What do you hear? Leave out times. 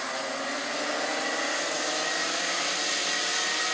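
A pack of two-stroke racing kart engines running at high revs, several pitches climbing together as the karts accelerate.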